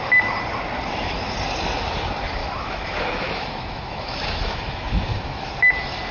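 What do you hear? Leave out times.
1/8-scale electric RC off-road buggies racing, their motors whining up and down in pitch as they pass, over a steady rushing background. Four short, sharp high beeps stand out.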